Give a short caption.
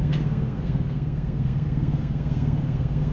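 Sailboat's auxiliary engine running steadily with a low drone as the boat motors under way.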